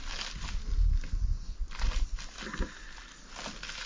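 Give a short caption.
A woven plastic sack rustling and crinkling as it is handled and packed, with irregular crackles.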